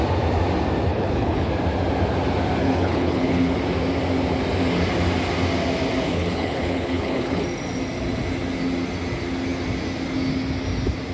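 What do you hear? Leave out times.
São Paulo Metro trains in an underground station. A train runs past with a loud rumble of wheels on rails and a thin high-pitched wheel squeal.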